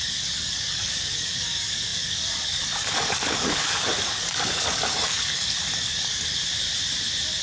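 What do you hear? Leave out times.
Steady high-pitched drone of insects in the forest.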